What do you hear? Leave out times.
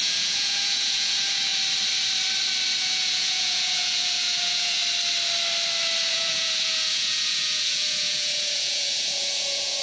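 Zip-line trolley pulleys whining along the steel cable, over a steady rush of wind; the whine slowly falls in pitch over the ride.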